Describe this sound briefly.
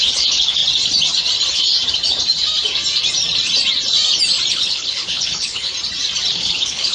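A mixed flock of captive finches, zebra finches and parrotfinches among them, chirping and calling continuously over one another in many short, high notes.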